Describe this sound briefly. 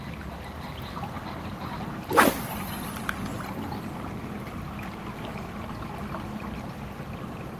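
Steady, gentle sound of river water.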